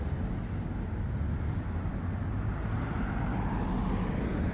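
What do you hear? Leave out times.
Road traffic: a steady wash of city street noise.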